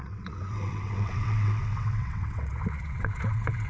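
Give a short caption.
Scuba regulator breathing heard underwater through a GoPro housing.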